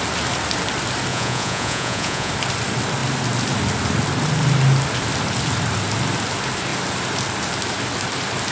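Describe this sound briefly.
Steady rain falling on stone paving and plants, a continuous hiss dotted with the ticks of single drops.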